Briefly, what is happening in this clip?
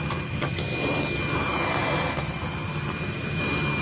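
Henry cordless vacuum cleaner running steadily through its crevice tool, a constant rush of air with a thin high motor whine over it. Scattered clicks and rattles as foil confetti is sucked up the tube.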